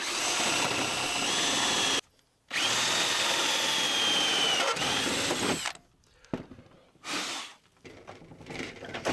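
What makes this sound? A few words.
cordless drill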